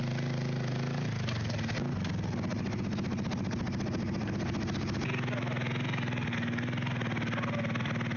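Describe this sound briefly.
Motorcycle engine running steadily at a moderate speed.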